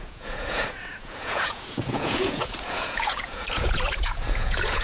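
Water splashing and dripping in a small boat, with scattered knocks and rustles from handling a freshly landed pike of about four kilograms. The loudest knock comes about four seconds in.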